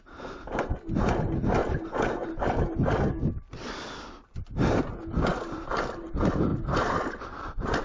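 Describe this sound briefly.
1980 Suzuki RM125 single-cylinder two-stroke being kicked over and firing in loud, irregular bursts, revving up high and shutting off again. The owner takes the sporadic running for a fouled spark plug.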